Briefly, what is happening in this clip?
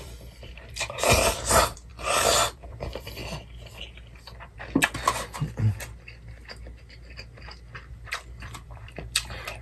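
A person eating jjapaghetti noodles with chopsticks close to the microphone.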